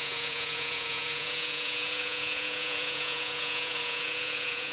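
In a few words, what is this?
power tool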